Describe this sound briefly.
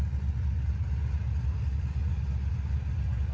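Car engine idling with a steady, deep low rumble.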